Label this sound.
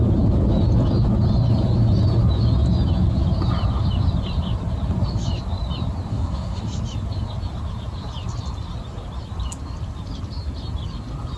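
songbird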